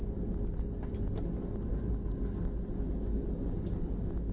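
Jet airliner's cabin noise during the landing rollout: a steady low rumble of engines and wheels on the runway with a steady hum, spoilers deployed just after touchdown.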